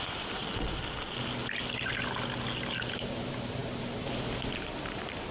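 Water or broth poured from a measuring cup into a hot stainless steel pot of sautéed mushrooms and onions. It runs for about three seconds from about a second in, with sputtering crackles over the fading sizzle.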